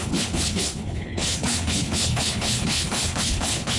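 Hand trigger spray bottle pumped rapidly, spraying cleaner in quick hissing bursts about six or seven a second, with a short pause about a second in.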